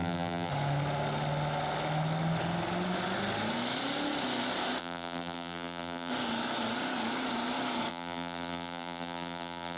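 Chevrolet Silverado diesel pickup pulling a sled under full load. The engine's revs climb over the first four seconds as it digs in, then hold high and steady to the end, with a high turbo whistle rising as the revs build.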